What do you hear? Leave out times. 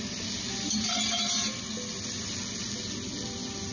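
Oil sizzling steadily in a hot pan, with three bursts of scraping and clatter as sautéed peppers and carrots are scooped out with a mesh skimmer and tipped into a metal mesh strainer.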